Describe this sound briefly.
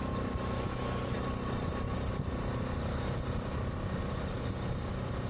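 Yamaha Grizzly 660 ATV's single-cylinder engine running at a steady cruising speed, with wind rushing past the microphone.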